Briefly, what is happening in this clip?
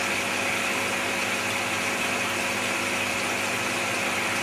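Steady hum and water bubbling of aquarium equipment: sponge filters running in the tank.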